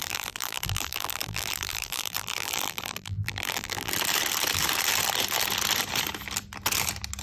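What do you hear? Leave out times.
Thin plastic wrapping and a paper leaflet rustling and crinkling in the hands as a small capsule toy figure is unwrapped, with a few sharp clicks.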